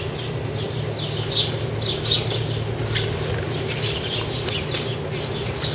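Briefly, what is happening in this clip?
Sparrows chirping over and over in short, sharp calls. Under them runs a steady low hum.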